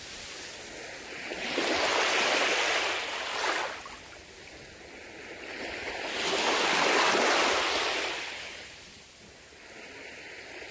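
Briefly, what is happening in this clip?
Small, gentle waves washing up onto a sandy beach and drawing back.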